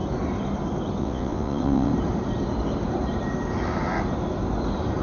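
Low steady rumble of a distant approaching electric freight train, under a bird chirping repeatedly, with a brief hiss-like burst about three and a half seconds in.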